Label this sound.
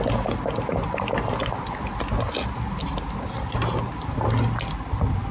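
stirring curry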